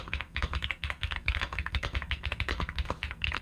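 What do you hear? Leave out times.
Typing on an Epomaker x Feker Galaxy80 mechanical keyboard with Feker White Marble linear switches: a quick, continuous run of keystrokes with a lower clash like marbles coming together, rounded off by higher clicks.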